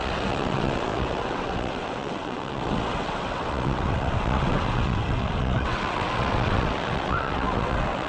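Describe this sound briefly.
Small surf washing onto a sandy shore, with wind gusting on the microphone and distant voices of beachgoers.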